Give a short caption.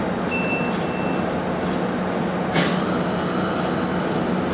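Railway station platform ambience.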